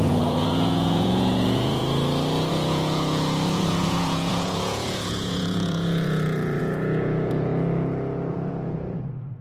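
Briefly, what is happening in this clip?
1980 Pontiac Firebird Trans Am tribute car's engine idling with a loud, lumpy rumble.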